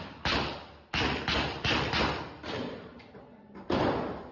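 Handgun shots fired in quick strings during a practical-shooting course of fire. About eight shots come in the first two and a half seconds, then a short lull, then more shots near the end, each trailing a brief echo under the range's roof.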